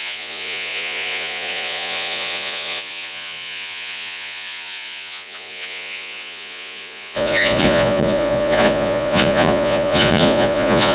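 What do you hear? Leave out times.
Steel metalworking with power tools. An angle grinder runs on steel.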